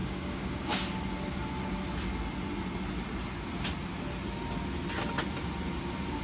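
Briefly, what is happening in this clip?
Steady rumble and air hiss of a Boeing 777-300ER's cabin, with a few light clicks and crinkles as packaged amenity-kit items are handled on the table.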